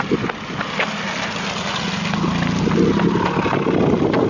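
Modified Subaru WRX's turbocharged flat-four and aftermarket exhaust running as the car rolls slowly past, its drone growing louder until about three seconds in, then holding steady.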